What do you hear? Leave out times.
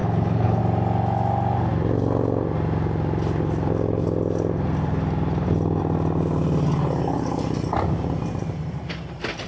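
Harley-Davidson Road Glide Special's Milwaukee-Eight 107 V-twin pulling steadily at cruising speed.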